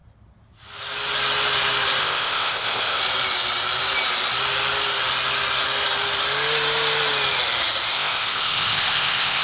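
Electric angle grinder with an abrasive cleaning disc starting up about half a second in and running steadily against the cast-iron center section of a Ford 8.8 axle, scuffing its surface clean. Its motor pitch sags for a moment about seven and a half seconds in, then recovers.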